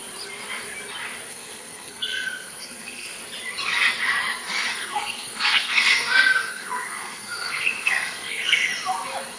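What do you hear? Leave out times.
Rainforest chorus of many birds chirping and calling over a steady high insect drone.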